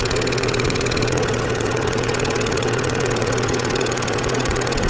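Fast, even mechanical clattering over a steady hum, like a small machine running continuously.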